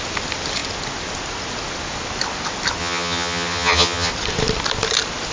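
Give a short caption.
Raccoon biting and crunching Pringles potato chips: irregular crisp crunches.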